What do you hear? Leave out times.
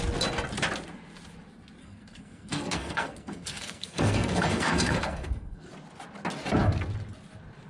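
Junk and scrap clattering and scraping as it is rummaged through in a dumpster.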